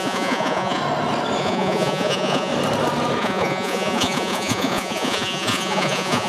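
Badminton play: sharp racket hits on a shuttlecock and short shoe squeaks on the court floor, over a background of chatter echoing in a large sports hall.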